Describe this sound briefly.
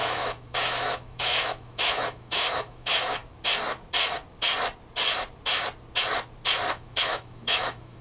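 Airbrush spraying primer in short pulses.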